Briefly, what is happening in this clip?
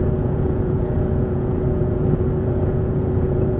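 Truck engine of a Heizohack truck-mounted wood chipper running steadily, heard from inside the cab.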